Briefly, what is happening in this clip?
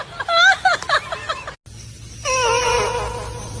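A cat's purr picked up by a microphone held to its face and played through a portable speaker.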